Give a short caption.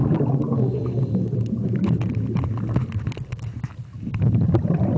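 Water noise picked up by a submerged camera.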